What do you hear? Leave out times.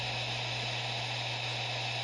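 Maxtor MaXLine Plus II three-platter 7200 rpm hard drive spinning at speed: a steady low hum with an even whirring hiss above it and no seek clicks.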